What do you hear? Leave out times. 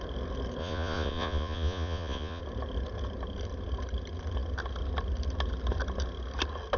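Ride noise on an SJCAM M20 action camera's built-in microphone as it moves along on a bicycle: a steady low rumble of wind buffeting the microphone, with frequent small clicks and rattles from the mount and the tyres rolling over the paving.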